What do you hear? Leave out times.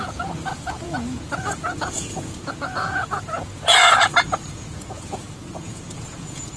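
Hens clucking in short repeated calls as they feed on spinach scraps.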